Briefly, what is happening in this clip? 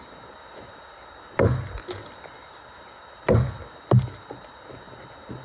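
Tuatahi camp axe on a beech racing handle chopping into a redgum log.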